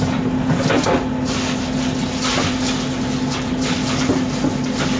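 Kitchen things being handled: a sharp knock at the start and two more about a second in, then a spell of rustling, over a steady low hum.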